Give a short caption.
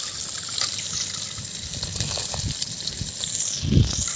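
Rice being washed by hand in an aluminium pot of water.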